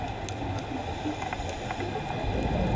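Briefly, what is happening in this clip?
A scuba diver breathing underwater on a regulator.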